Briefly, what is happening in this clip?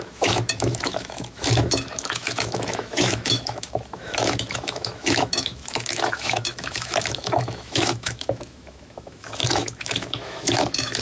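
Hands kneading, pressing and stretching glossy slime in a bowl.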